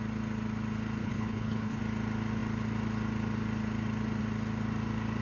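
Firman WH03242 dual-fuel inverter generator running at a steady speed, with an even, unchanging engine note.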